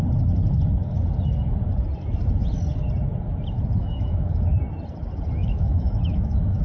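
Low, uneven rumble with small birds chirping over it.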